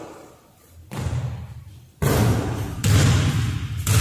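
Basketball bouncing on a hardwood gym floor: a few separate echoing thuds about a second apart, the two near the end the loudest.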